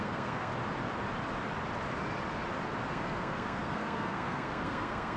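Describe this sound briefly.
Heavy rain falling in a steady, even hiss.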